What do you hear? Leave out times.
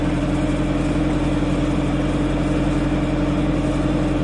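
Deutz-Fahr Agroplus 90 F tractor's diesel engine running steadily while driving along a lane.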